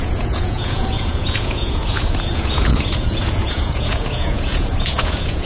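Rural woodland ambience: a steady high insect drone with scattered short chirps and clicks over a low rumble, and a single thump about three seconds in.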